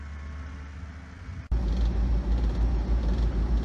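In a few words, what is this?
sprayer engine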